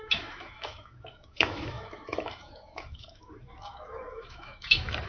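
A bare hand squishing and working thick gram-flour (besan) batter in a steel bowl, giving a few faint, irregular wet squelches.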